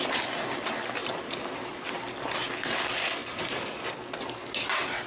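A spoon stirring kidney beans in hot tomato sauce in a nonstick skillet: a steady sizzling hiss with scattered scrapes and taps of the spoon against the pan, a couple of them louder about two and a half and four and a half seconds in.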